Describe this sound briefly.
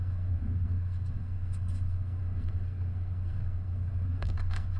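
Scattered light clicks and taps of camera batteries, camera bodies and battery and port doors being handled, over a steady low hum.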